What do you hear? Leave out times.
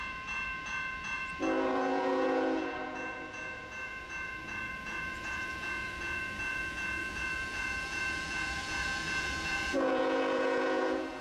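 Railway crossing bell starting up and ringing steadily in rapid, regular strokes as the signals activate.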